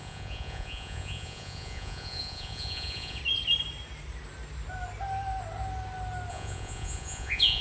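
Small birds chirping in short high notes, loudest near the end, and a rooster crowing once, a single long call about halfway through, over a steady low rumble.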